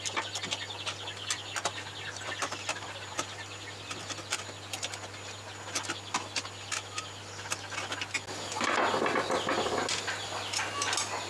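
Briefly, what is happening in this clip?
Scattered short clicks and taps of tools and hands working on a TV circuit board, over a steady low electrical hum.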